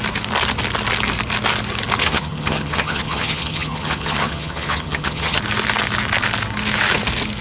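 Clear plastic wrapping on a diamond painting kit crinkling and rustling as it is handled and opened, with louder crackles about half a second in and again near the end.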